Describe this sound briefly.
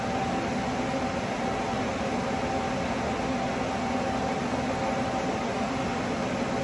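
A fan running with a steady whir and a faint constant hum, unchanging throughout.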